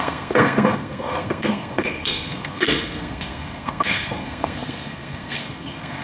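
A series of light, irregular clicks and knocks, about half a dozen, the sharpest a little over three and a half seconds in.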